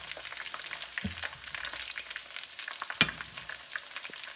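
Chicken gizzards sizzling and crackling in hot oil in a wok, with a slotted spatula stirring and knocking against the pan, one sharp knock about two and a half seconds in.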